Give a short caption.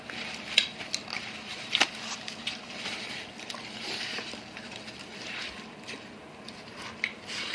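Eating and handling balut (fertilised duck eggs): soft wet mouth sounds and shell handling, with scattered sharp clicks of eggshell being peeled and a spoon against a bowl.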